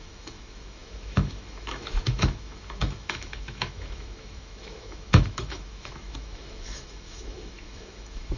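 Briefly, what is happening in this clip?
Typing on a computer keyboard: irregular keystrokes in short runs, with pauses between them.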